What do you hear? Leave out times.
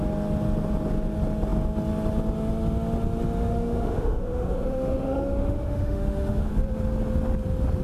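Kawasaki ZRX1100 inline-four engine pulling hard at highway speed.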